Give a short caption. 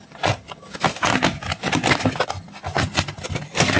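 A small metal blade scraping and cutting the thin plastic knock-out panels of a plastic switch board, with irregular clicks, scrapes and snaps of plastic as the board is handled.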